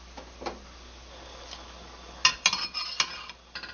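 Anchovy broth simmering quietly in a glass pot, then, past halfway, a quick run of sharp clinks as a metal skimmer knocks against the glass pot while scooping the boiled anchovies out.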